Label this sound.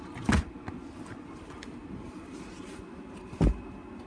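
knocks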